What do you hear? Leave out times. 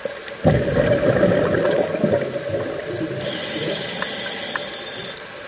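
Scuba diver breathing through a regulator underwater.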